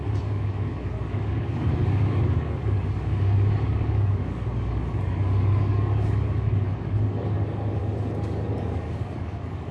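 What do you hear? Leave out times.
A 2011 NABI 416.15 transit bus with a Cummins ISL9 diesel, heard from inside the cabin. The engine runs at a steady low drone.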